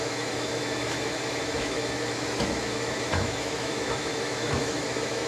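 A steady mechanical hum from a running machine, with a few faint knocks.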